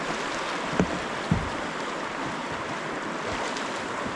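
River current rushing steadily around a whitewater kayak as it is paddled out across the flow, with two short knocks about a second in.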